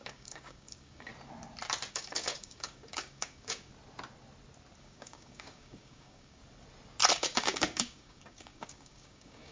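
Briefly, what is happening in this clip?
Crinkling and crackling of clear plastic protective film being peeled off a metal watch bracelet, with small clicks as the bracelet links are handled. It comes in two runs of crackles.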